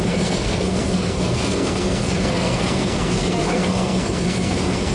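Train running along the track, heard from an open-sided passenger carriage: a steady rumble of the wheels on the rails with a steady low hum.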